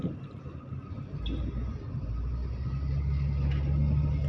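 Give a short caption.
Low, steady rumble of a departing container ship.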